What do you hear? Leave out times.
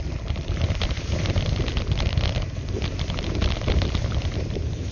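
Mountain bike rolling fast over a dirt trail covered in dry leaves: wind buffeting the microphone, with the tyres crackling through the leaves and scattered clicks and knocks as the bike goes over bumps.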